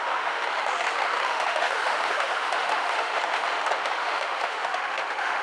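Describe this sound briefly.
Model HST train running along the layout track.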